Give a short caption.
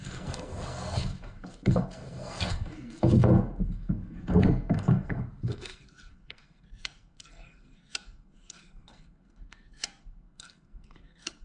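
Wood and tools rubbing and scraping as a freshly planed spruce bass bar is handled.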